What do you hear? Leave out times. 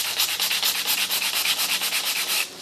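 Folded sandpaper rubbed fast back and forth by hand along the tight spot on a table saw sled runner.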